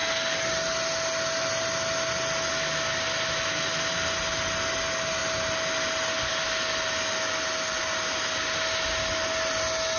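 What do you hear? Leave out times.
Handheld electric paint sprayer running steadily: a constant motor whine over a rushing hiss of air and spray, swelling and fading a little as the gun is swept across the work.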